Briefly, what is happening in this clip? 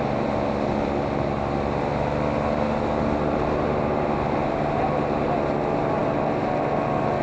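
Steady motor hum holding several fixed tones at an even level, with no change in speed.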